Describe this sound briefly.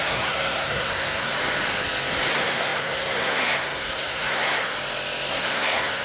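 Kärcher pressure washer running steadily, its water jet hissing against the sailboat's non-skid deck as it rinses off algae remover, under the steady hum of the washer's motor. The hiss swells and fades over and over as the lance sweeps back and forth across the surface.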